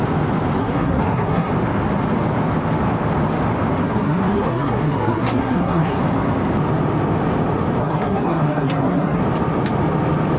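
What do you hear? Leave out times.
Steady cabin noise of an Airbus A350-900 airliner in cruise, the even rush of engines and airflow heard from inside the economy cabin.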